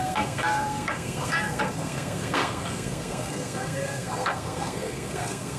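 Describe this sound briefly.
Metal spatula clanging and scraping on a large tawa griddle in quick ringing strikes.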